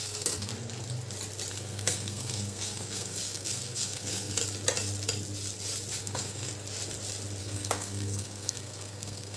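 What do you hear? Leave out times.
Grated white gourd and coconut sizzling in a steel pot while a spoon stirs and scrapes it, with frequent short clinks of the spoon against the pot. A steady low hum runs underneath.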